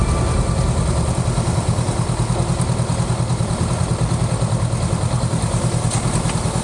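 Honda CBR500R's parallel-twin engine running at low revs while the bike rolls slowly through traffic, with an even, fast pulsing beat.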